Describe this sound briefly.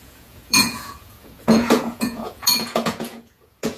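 Metal spoons and chopsticks clinking and scraping against ceramic bowls and a round metal tray while eating.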